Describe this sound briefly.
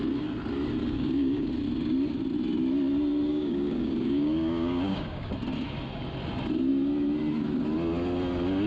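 Sherco 300 enduro motorcycle engine under hard throttle off-road. Its pitch climbs and drops back again and again as it accelerates up through the gears.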